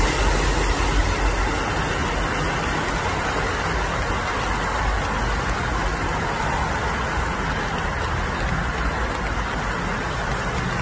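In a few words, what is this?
road traffic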